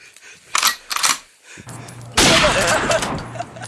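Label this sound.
mountain bike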